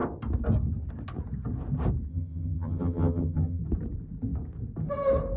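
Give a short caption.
Chickens pecking feed off a wooden ramp: a string of irregular sharp taps on the wood.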